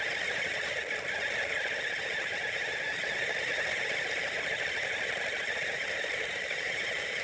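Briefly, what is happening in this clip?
Battery-powered ride-on toy car driving without a break: its electric gear motors whine steadily and its plastic wheels rattle over rough pavement. The car feels weighed down by a heavy load.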